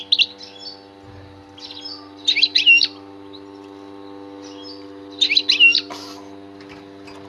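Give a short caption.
European goldfinch singing in short twittering phrases.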